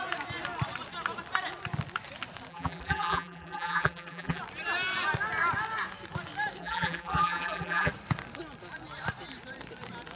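Players' voices calling out across a football pitch in a string of short calls, busiest in the middle, with scattered faint knocks.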